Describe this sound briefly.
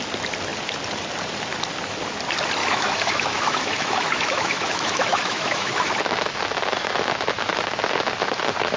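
Heavy rain falling on a tarp and the forest floor, a steady hiss full of sharp individual drop hits.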